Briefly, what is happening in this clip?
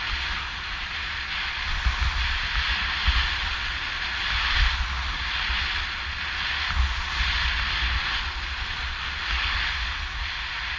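Skis sliding and scraping over packed snow.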